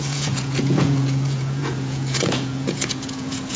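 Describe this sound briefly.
Cardboard toilet-paper-roll rings being handled and slotted into one another, giving a few light taps and rustles, over a steady low hum.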